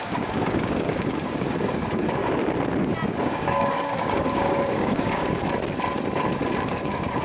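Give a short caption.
Fowler BB1 steam ploughing engine running as it works its plough cable, a steady dense mechanical clatter and rush of working steam machinery.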